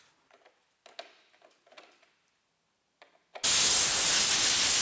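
A hand deburring tool scraping faintly in a freshly drilled hole in the van's steel roof, then a compressed-air blow gun hissing loudly for about two seconds and cutting off sharply, blowing the drilling swarf off the roof.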